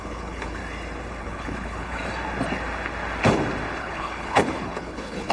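Car engine running steadily while the car's doors are opened and shut. There is a loud door thunk about three seconds in and lighter clunks after it.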